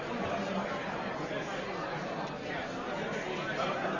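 Chatter of many people talking at once, overlapping voices at a steady level.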